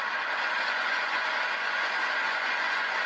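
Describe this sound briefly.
Large audience applauding steadily, a dense even clapping that goes on without a break.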